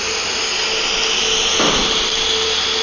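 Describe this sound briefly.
TIG welding arc running on a tube joint, a steady hiss with a faint pulsing hum.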